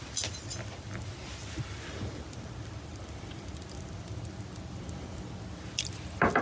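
Mostly quiet, with a few light clicks and clinks from a metal teaspoon and a small glass vanilla extract bottle as a teaspoon of vanilla is measured out and tipped into a plastic measuring jug. The clicks come about half a second in and again near the end.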